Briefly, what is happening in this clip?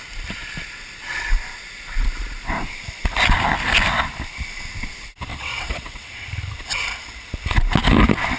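Irregular rustling, scraping and knocks of a camera being carried through brush and over rocks, over a steady rush of falling water.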